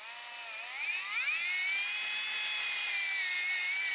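Power drill spinning up with a rising whine over the first second or so, then running steady as a twist bit cuts into a snowmobile spindle. The bit is enlarging the old pressed-in grease-fitting hole so it can be tapped for a threaded 5/16 zerk.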